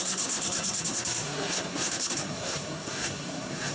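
Red felt-tip permanent marker scribbling back and forth on paper, shading in a Venn diagram. A fast run of short, faint strokes for about the first second and a half, then fewer, slower strokes.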